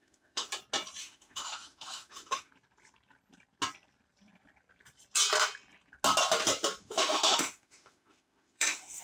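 Metal clatter of cookware: a steel lid taken off a stainless steel cooking pot and a steel ladle clinking and scraping against the pot. Irregular clinks, loudest in runs about five to seven seconds in, with more near the end.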